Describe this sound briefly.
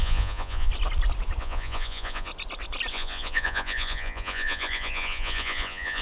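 Small birds chirping and singing, many short calls overlapping.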